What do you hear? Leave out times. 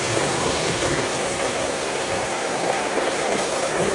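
Model train running along layout track, a steady rolling and clicking of wheels on rail.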